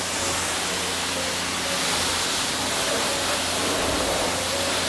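High-pressure washer spraying water in a steady hiss, with the washer's pump motor humming low underneath.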